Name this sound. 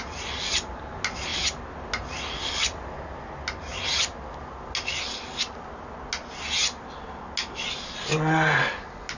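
knife sharpening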